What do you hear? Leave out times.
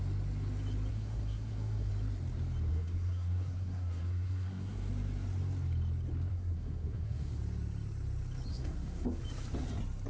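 Sherp all-terrain vehicle's diesel engine running steadily, heard from inside the cab, its pitch stepping up and down as it crawls over rough ground.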